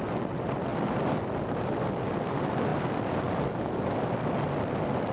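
Wind and motor noise of a radio-controlled plane in flight, heard through its onboard camera's microphone: a loud, steady rush without breaks.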